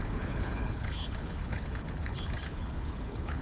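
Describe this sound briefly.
City street traffic: motor vehicles running and passing, a steady dense rumble with no single event standing out.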